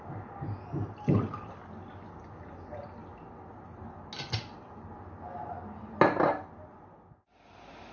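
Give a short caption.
Glass bottle and glassware clinking and knocking on a kitchen counter.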